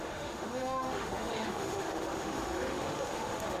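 Voices of people talking in the background, faint and broken, over a steady hiss of outdoor noise.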